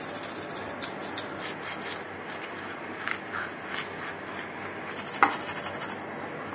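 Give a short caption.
A steel part of old tin snips being hand-sanded with sandpaper: faint rubbing strokes that come in runs, with a few light clicks and taps of metal scattered through.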